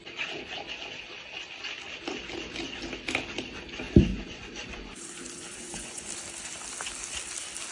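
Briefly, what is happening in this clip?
Kitchen prep sounds.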